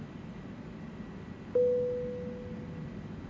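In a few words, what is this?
airliner cabin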